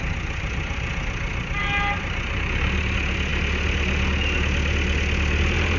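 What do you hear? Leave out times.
Heavy diesel engines running under load, slowly getting louder.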